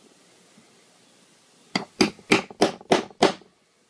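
Small hammer striking a metal leather hole punch to knock a hole through leather: six quick taps about a third of a second apart, starting about two seconds in, the first one lighter.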